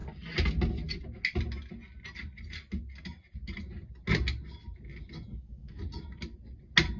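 Plastic heatsink locking clips being pushed into a desktop motherboard while the board is handled on a table: scattered clicks and knocks with rustling between them, the sharpest about four seconds in and again just before the end.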